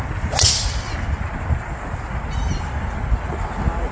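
A TaylorMade SIM driver striking a golf ball off the tee: one sharp, high crack about half a second in, over a steady low wind rumble on the microphone.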